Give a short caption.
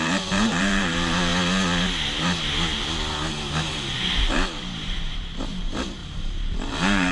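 Enduro motorcycle engine being ridden, revving up and falling off again and again.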